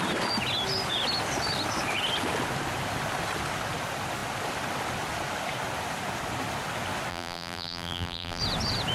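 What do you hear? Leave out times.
Steady rush of wind and water outdoors by the bay.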